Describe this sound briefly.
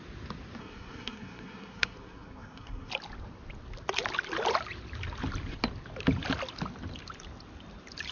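Water splashing and sloshing beside a kayak as a speckled trout is lowered on a lip-grip tool and released, with a few sharp clicks and knocks in between.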